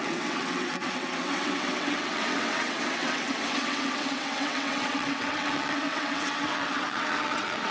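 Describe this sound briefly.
A pack of Legends race cars, each powered by a Yamaha motorcycle engine, racing past, their engines overlapping in one steady, loud drone whose pitches drift slightly as the cars pass.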